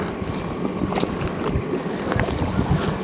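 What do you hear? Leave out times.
Daiwa Ballistic FW LT2000SS-XH spinning reel working in spurts while a hooked trout is played: a high-pitched mechanical buzz that starts and stops several times, over steady outdoor background noise.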